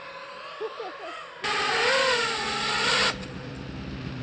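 FPV quadcopter motors whining, their pitch sweeping up and down, then a loud rush of propeller noise with a wavering whine for about a second and a half that cuts off abruptly. Near the end a low engine sound builds.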